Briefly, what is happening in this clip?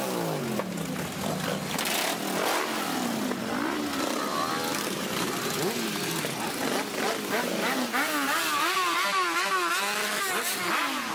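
A stream of motorcycles riding past one after another, several engines at once, their notes rising with the throttle and falling away as each goes by.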